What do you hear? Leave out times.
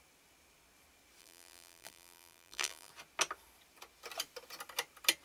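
Scattered light clicks and knocks of engraving-machine parts being handled during a strip-down.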